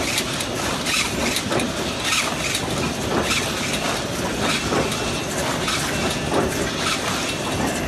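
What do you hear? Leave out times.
Stainless steel wire mesh weaving machine running: a steady, rapid mechanical clatter of clicks and knocks.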